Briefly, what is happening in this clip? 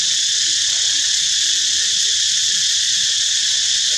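Steady high-pitched chorus of insects droning without a break.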